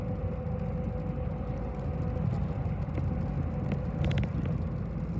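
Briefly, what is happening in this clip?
City bus in motion heard from inside the cabin: a steady low engine and road rumble, with a drivetrain whine that slowly shifts in pitch and a few sharp rattles or knocks.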